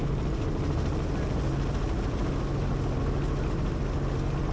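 Helicopter running, a steady engine and rotor noise with a constant low hum.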